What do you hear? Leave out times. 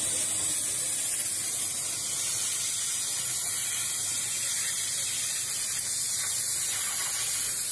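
Scarpavapor No Limits cleaning machine's hand nozzle blowing steam spray in a steady, loud hiss as it is passed over a jacket.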